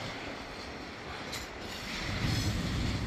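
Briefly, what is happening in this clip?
Union Pacific freight train's double-stacked container well cars rolling past, steel wheels clattering on the rails, with brief high wheel squeals now and then.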